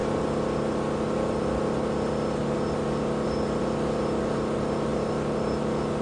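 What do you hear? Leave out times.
Wake boat's inboard 6.2 L Raptor 440 V8 engine running steadily under load at wake-surf speed, a constant even drone over a steady hiss of water and wind.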